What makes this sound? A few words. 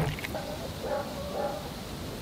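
pouring tea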